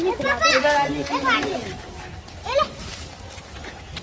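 A small child's high-pitched voice chattering and calling out for about two seconds, then quieter, with one short rising call about three seconds in.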